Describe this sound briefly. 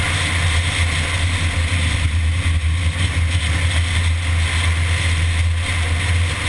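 A MINI being driven at road speed: a steady drone of its engine running, mixed with wind and road noise at a car-mounted camera, with no sharp revving or gear-change bursts.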